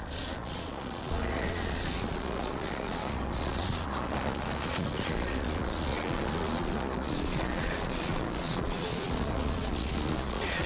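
Fondant on a cake being rubbed and smoothed back and forth, a run of repeated dry rubbing strokes.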